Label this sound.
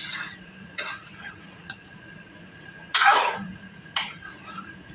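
ladle stirring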